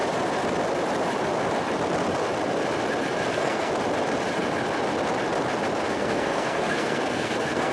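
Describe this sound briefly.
Passenger train running steadily along the track, heard from an open carriage window: an even rush of wheels on rails with a faint steady high tone over it.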